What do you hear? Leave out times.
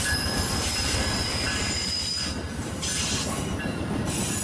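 Amtrak GE Genesis P42DC diesel locomotive and its passenger cars approaching and passing on curved track.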